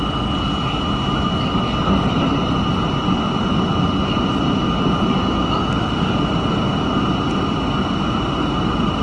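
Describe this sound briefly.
R32 subway car pulling away and running through the tunnel.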